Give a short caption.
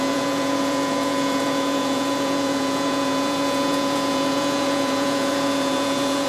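Spindle shaper with a power feeder running steadily, a constant machine hum with a strong pitched whine.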